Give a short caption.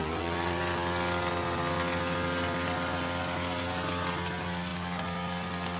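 A small mini bike engine revved hard and held at high revs.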